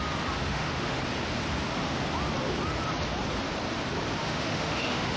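Ocean surf washing steadily onto the beach, an even rushing noise with no breaks.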